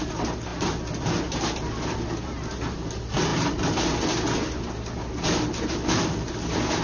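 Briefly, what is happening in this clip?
Fishing boat's engine running steadily under a constant wash of sea and spray, with irregular slaps and thumps as fish are hauled aboard on poles and hit the deck.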